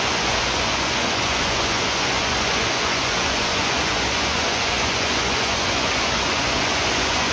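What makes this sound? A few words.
rain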